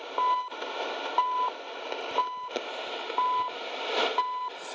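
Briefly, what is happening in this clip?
Portable shortwave radio receiving a signal through static hiss.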